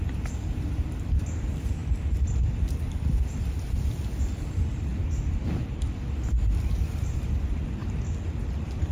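Wind buffeting the microphone outdoors: an uneven low rumble with gusty bumps, and a few faint clicks.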